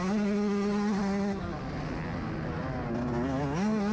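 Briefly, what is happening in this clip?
Yamaha YZ125 two-stroke single-cylinder motocross engine held at high revs under full throttle.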